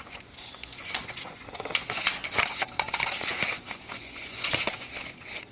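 Irregular crackling, scraping and rustling close to the microphone as the camera is moved about inside a wire rabbit cage among lettuce leaves. It is busiest from about one and a half to five seconds in.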